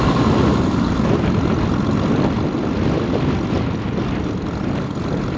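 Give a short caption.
Onboard sound generator of an electric scale Spitfire model playing a Rolls-Royce Merlin engine sound, running steadily as the model sits on the ground with its propeller turning. Wind buffets the microphone throughout.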